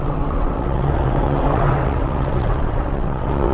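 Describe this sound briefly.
Kymco KRV 180 scooter's single-cylinder engine running on the road, its pitch rising and falling as the throttle changes, over steady road noise.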